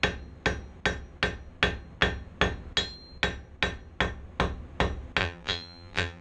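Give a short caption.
Hand hammer striking hot steel on an anvil, drawing the bar's end out to a tapered rat tail.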